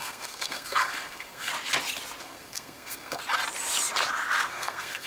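Paper pages of a thin paperback picture book being turned and pressed flat by hand, a run of rustling, rubbing and scraping with a sharper click about two seconds in.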